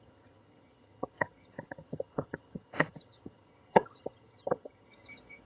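A quick, irregular run of light wooden knocks and taps, about fifteen over three and a half seconds, as a piece of dough is pressed out and handled on a wooden cutting board on a wooden table.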